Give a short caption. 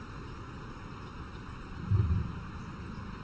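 River rapids rushing steadily.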